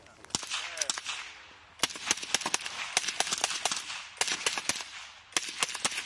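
Military rifles firing on a range in rapid, uneven strings of shots from more than one gun. A few scattered shots come first, then dense firing sets in about two seconds in.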